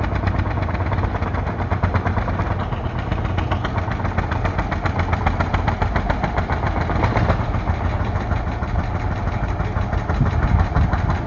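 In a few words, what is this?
tractor engine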